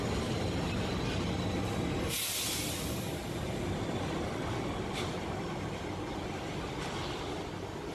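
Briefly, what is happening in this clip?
CC 206 diesel-electric locomotive running as it shunts past, with a steady engine rumble.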